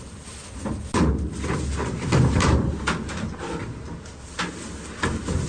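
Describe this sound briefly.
A series of sharp wooden knocks and thumps inside a wooden shed.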